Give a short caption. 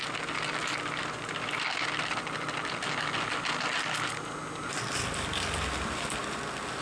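Steady machine hum.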